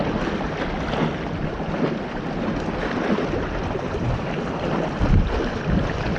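Wind buffeting the microphone over small waves washing against shoreline rocks, with a brief low thump about five seconds in.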